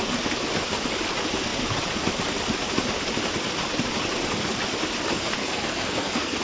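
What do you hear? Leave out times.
Small waterfall splashing: a steady, even rush of falling water that holds the same level throughout.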